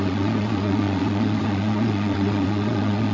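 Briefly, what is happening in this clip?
Bosch WAY32742 front-loading washing machine in its Easy-care wash, the drum turning a wet tablecloth through water. A steady low hum runs throughout, with a faint motor whine.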